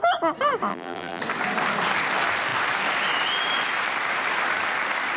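Studio audience applauding. The applause starts about a second in, just after a man's last words, and then holds steady.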